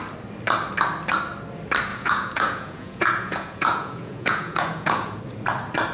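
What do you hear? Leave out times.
Tongue clicks.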